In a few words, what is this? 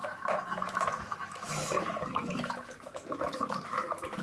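water tap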